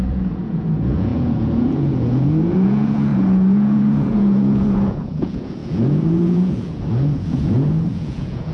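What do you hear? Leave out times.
Yamaha personal watercraft (jet ski) running at speed over choppy water, its engine pitch rising and falling with the throttle over the rush of water and spray.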